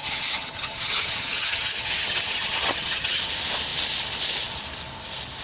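Thin plastic bag crinkling and dry leaves rustling as a shot squirrel is put into the bag, in a series of short bursts that fade near the end.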